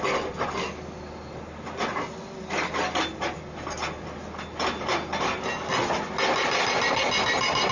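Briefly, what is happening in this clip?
Tata Hitachi excavator's diesel engine running with irregular knocks and clatter of rock and steel as the machine works and repositions.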